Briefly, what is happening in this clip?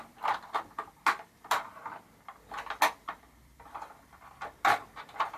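Hard plastic clicking and knocking from hands working on an 18-inch Neewer ring light, fitting its curved snap-on orange filter cover onto the ring. The clicks come at an irregular pace, several in quick runs, with a few short pauses.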